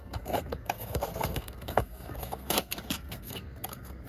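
A small cardboard box with a clear plastic window being handled and opened by hand close to the microphone: a run of irregular taps, clicks and scrapes from the card and plastic.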